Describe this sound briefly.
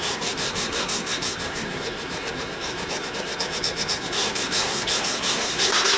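Cotton rag rubbing shoe polish into the leather of a baseball cleat in quick, steady back-and-forth strokes.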